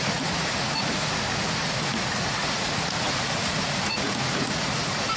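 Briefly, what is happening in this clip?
Scattered light clicks and taps from handling an electric fence energizer and a handheld fence tester, over a steady background hiss.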